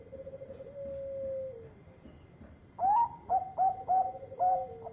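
Bangkok-bred zebra dove (perkutut) singing. First comes a drawn-out coo with a trilled start. About two and a half seconds in, a rising note opens a quick run of about six short, loud staccato coos.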